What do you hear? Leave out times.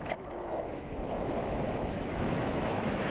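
Wind rushing over an action camera's microphone on a pole in front of a tandem paraglider in flight.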